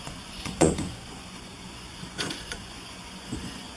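A few knocks and clatters as bar clamps and a plywood block are handled, the loudest about a second in and a smaller one about two and a half seconds in, over a steady low hum.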